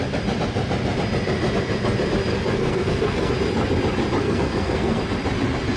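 Soo Line 1003, a 2-8-2 Mikado steam locomotive, working hard as it hauls a freight train past, its exhaust chuffing in a quick, even rhythm over the rumble of the rolling cars.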